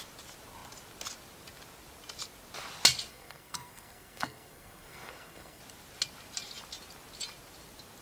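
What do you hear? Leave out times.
Campfire being tended: irregular scraping, rustling and clicking of split wood and embers being shifted.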